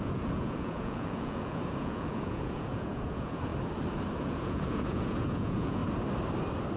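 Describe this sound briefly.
Sea waves breaking on a sandy beach.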